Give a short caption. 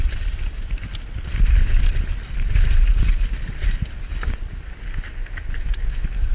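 Diamondback Recoil 29er mountain bike rolling fast along a dirt singletrack, with tyre noise on the dirt and a scatter of rattles and clicks from the bike over bumps, under low wind rumble on the microphone.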